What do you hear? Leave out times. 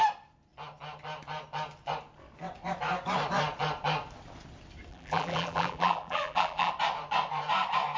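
Domestic geese honking loudly, many rapid calls overlapping, for most of the stretch.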